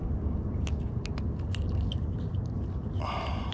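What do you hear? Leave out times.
Scattered sharp clicks and crackles of hands working a fishing hook and line out of a small mangrove snapper's mouth close to the microphone.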